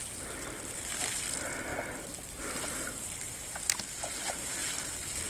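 Water spattering onto grass from the drilled holes of a plastic bucket watering pail as it is tipped, a steady splashing with scattered small clicks and one sharp click about four seconds in.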